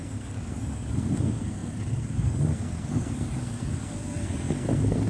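Car engines running at low speed as cars creep forward in a queue, a steady low engine hum that grows louder near the end.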